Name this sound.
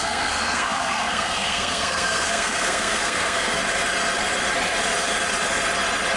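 machine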